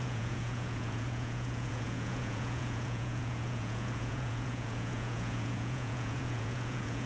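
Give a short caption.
Piper Turbo Saratoga's turbocharged six-cylinder engine and propeller running steadily in cruise flight. It is a loud, unbroken deep hum under a wide rush of air noise.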